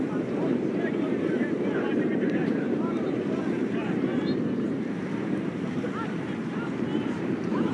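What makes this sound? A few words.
wind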